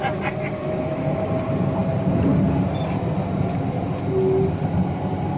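Electric passenger train running along the track, heard from inside the carriage: a steady low rumble of wheels on rail with a thin, steady whine that creeps slightly up in pitch.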